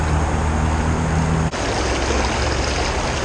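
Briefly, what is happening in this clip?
Steady rushing of a shallow creek flowing over rocks.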